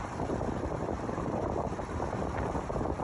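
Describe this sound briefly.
Wind buffeting a phone's microphone in a moving car: a loud, irregular low rumbling noise.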